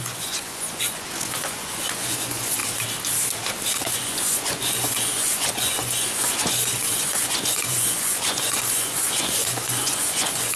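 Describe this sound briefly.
Close handling noise of fly tying: fingers tying in thread and winding orange chenille onto a hook held in a fly-tying vise, heard as soft rubbing with many small irregular clicks.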